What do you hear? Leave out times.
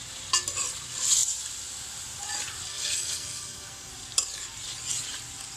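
Steel ladle stirring potato cubes into sizzling masala in an aluminium pressure cooker.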